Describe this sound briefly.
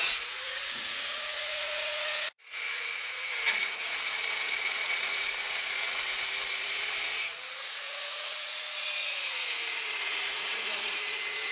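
Electric angle grinder with a cutting disc cutting through a steel bumper, its motor whine dropping in pitch as the disc bites and rising again as it frees, over the steady hiss of the cut.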